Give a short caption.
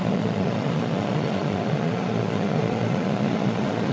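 Deutz-Fahr 9340TTV tractor's 340 hp six-cylinder diesel engine running steadily under load as it pushes corn silage with a front dozer blade, a steady drone.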